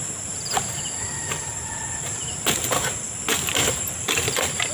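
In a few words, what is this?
hoe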